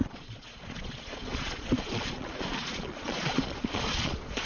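River water splashing and sloshing in short, uneven strokes as someone wades through it.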